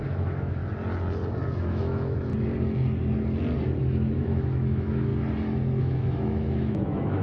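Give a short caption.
Offshore racing powerboat engines running at high speed, a loud, steady low engine sound made of several pitches at once.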